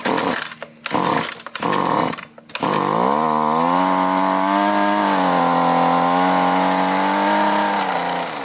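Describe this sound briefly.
Husqvarna 128LD string trimmer's two-stroke engine pull-started with the choke on: a few quick pulls on the starter cord.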